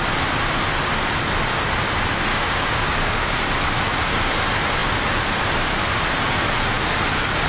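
Steady rushing hiss of airflow and equipment noise on a Boeing 787 flight deck during descent, even and unchanging.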